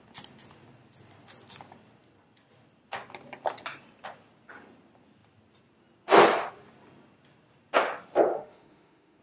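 Fridge magnets being handled and pressed onto a refrigerator door: scattered light clicks, then a louder knock about six seconds in and two more knocks in quick succession about two seconds later.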